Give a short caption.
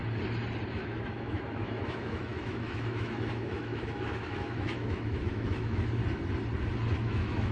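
Vande Bharat Express sounding its horn again and again as it approaches at speed.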